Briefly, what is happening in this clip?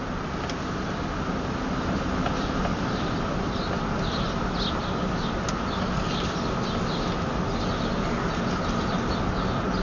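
Car driving slowly, heard from inside the cabin: a steady engine hum with tyre and road noise.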